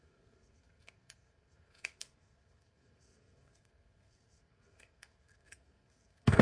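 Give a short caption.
Scissors snipping among raw wool locks: a few light clicks.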